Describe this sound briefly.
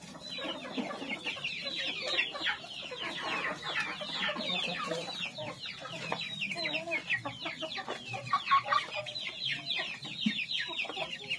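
Young kampung chickens peeping continuously, a dense stream of many short, falling chirps overlapping one another.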